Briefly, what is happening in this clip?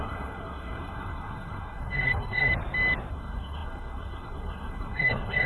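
Low-battery warning of an MJX Bugs 5W drone system.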